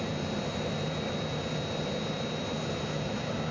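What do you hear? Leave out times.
Jet engine running steadily: a loud, even roar with a high, steady whine that holds unchanged.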